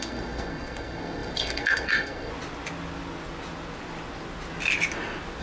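An egg tapped and cracked against the rim of a glass jug: a couple of light taps and one sharp crack about one and a half seconds in, then a softer click near the end, over quiet room tone.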